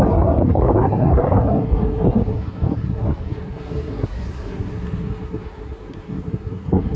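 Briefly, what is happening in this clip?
Strong wind buffeting the microphone.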